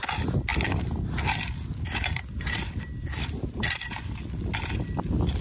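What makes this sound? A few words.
hoe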